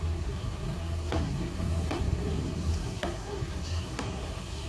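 Small metal clicks from the Canon Demi EE17's lens parts being handled and turned by hand, about five scattered sharp ticks over a faint low hum.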